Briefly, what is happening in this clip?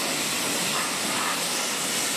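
High-pressure washer jet spraying water onto a car's body and windows: a steady, loud hiss.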